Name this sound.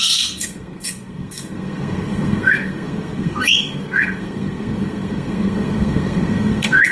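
parakeet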